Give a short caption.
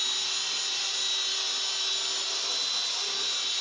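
Electric wall-putty sander with a round sanding disc and a dust-extraction vacuum, running steadily against a puttied wall. It gives a constant high whine over a hiss.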